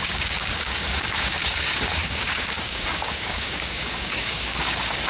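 Bicycle tyres rolling over a dirt and gravel towpath, a steady crunching noise full of small clicks and rattles over a low rumble. There is a sharper click about two seconds in and another near the end.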